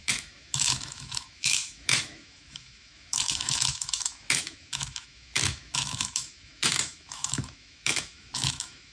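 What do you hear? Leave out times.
M&M's candy-coated chocolates clicking and clattering as they are picked by hand out of a bowl and dropped into small plastic cups.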